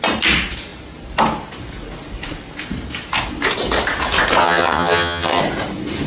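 Snooker shot: the cue strikes the cue ball, which clicks into the yellow about half a second in, and a single knock follows about a second later. Then come a couple of seconds of scattered faint clicks.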